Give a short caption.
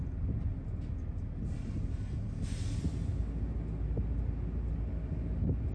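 Heavy truck's diesel engine running at low speed as the tractor unit slowly moves its lowboy trailer.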